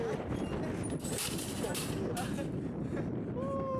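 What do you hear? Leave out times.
Laughter and voices over knocks and rattles of a wire shopping cart and a plastic wheelie bin.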